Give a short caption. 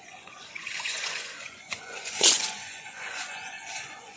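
Wet nylon cast net being hauled out of the water and bundled by hand: short rustling, dripping splashes of water.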